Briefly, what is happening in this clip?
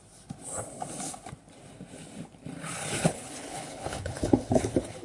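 Cardboard box being opened by hand and the tissue paper inside crinkled and pushed aside, in irregular rustles and scrapes with a few knocks.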